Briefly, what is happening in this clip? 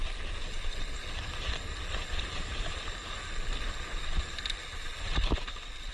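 Mountain bike rolling fast down dirt singletrack: steady tyre rumble and wind buffeting the microphone, with a few sharp knocks as the bike hits bumps.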